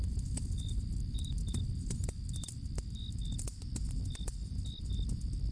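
Night forest ambience: crickets chirping in short, irregular bursts over a steady high trill, with scattered sharp crackles like a campfire and a continuous low rumble.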